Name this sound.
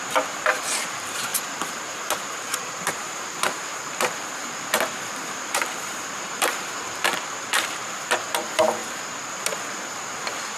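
wood chopping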